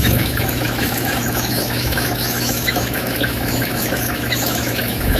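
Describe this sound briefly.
Gouldian finches chirping in short scattered calls over the steady trickle of a stone water fountain.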